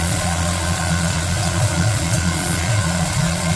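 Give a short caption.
Breaded beef pieces deep-frying in hot oil: a steady sizzle and bubbling over a steady low hum, with a couple of faint clicks as a spatula touches the pan.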